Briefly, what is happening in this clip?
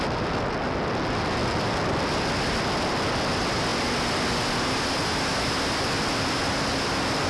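Electric motor and APC 5.5x4E propeller of a Sky Surfer RC glider running steadily, heard from a camera on the plane, with a loud rush of wind over the microphone and a steady high whine.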